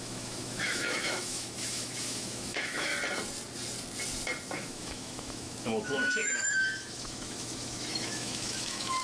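Food sizzling in aluminium sauté pans over the lit burners of a gas restaurant range, with a steady low hum underneath. Metal pans and utensils clank now and then, with the loudest clank near the end.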